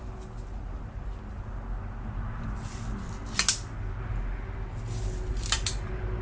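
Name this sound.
clicks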